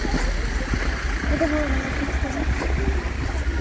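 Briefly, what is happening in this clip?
Wind buffeting a handheld camera's microphone in a steady low rumble on a snowy street.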